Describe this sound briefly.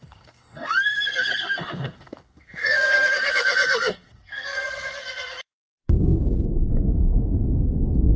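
A kitten purring faintly.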